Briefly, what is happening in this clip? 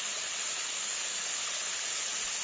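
Small waterfall spilling over granite rock into a natural pool: a steady rush of falling water.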